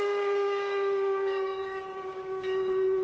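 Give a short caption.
Steam whistle of the Leviathan 4-4-0 steam locomotive, sounding several tones at once.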